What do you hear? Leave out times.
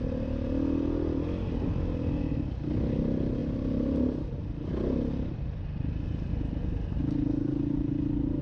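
Beta 500 RR-S single-cylinder four-stroke dual-sport motorcycle engine running along a dirt trail under changing throttle.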